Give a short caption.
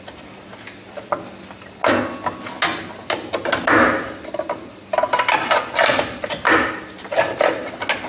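Steel drum brake shoes, return springs and hold-down hardware on a 14-bolt axle's backing plate being levered and pried loose, giving irregular metallic clinks, scrapes and clatter.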